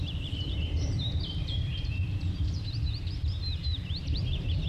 a nightingale and other birds at the promenade